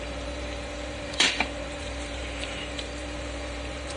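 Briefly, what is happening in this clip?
A steady low machine hum holding two even tones.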